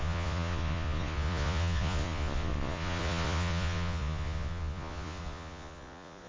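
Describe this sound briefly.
Sailboat's engine running steadily under way, with water rushing and splashing along the hull.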